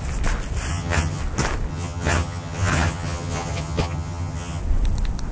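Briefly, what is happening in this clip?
Footsteps walking on a hard path, a run of short steps over a steady low rumble of wind on the microphone.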